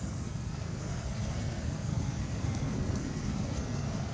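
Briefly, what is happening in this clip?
Steady outdoor background noise: a continuous low rumble with a fainter hiss above it and no animal calls standing out.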